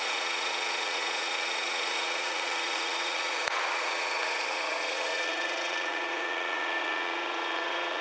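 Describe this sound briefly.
Hydraulic press pump motor running with a steady whine as the ram presses down on bags of Skittles.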